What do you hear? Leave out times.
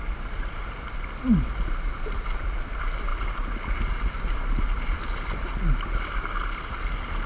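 Swift river water rushing steadily past a rescue craft on a highline, with wind rumbling on the microphone.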